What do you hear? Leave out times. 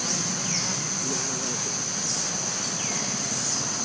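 Steady high-pitched insect drone.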